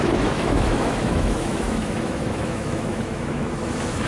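A deep, noisy rumble with no clear tune, slowly fading, the hiss above it thinning out.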